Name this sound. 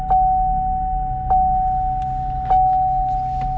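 car warning chime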